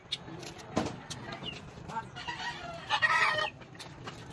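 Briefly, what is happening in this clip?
Free-ranging chickens clucking on and off.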